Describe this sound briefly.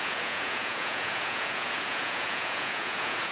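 Muddy floodwater rushing in a loud, steady torrent across a brick-paved canal apron, let through the opened canal gates.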